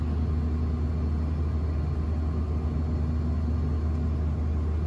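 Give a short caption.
Steady cabin drone inside a Bombardier CRJ-900 airliner in flight: a loud, even low rumble of airflow and the rear-mounted General Electric CF34 turbofans, with a few faint steady hums above it.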